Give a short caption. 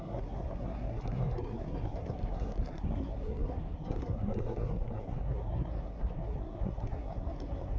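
Wind rushing over the microphone of a camera riding along in motorbike traffic, over the steady running of the engines and tyre noise on the road.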